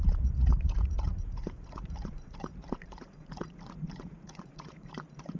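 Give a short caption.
Dog lapping water from a bowl.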